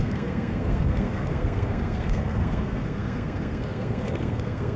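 Wind buffeting the camera microphone: an uneven low rumble that holds steady in level, with a few faint ticks.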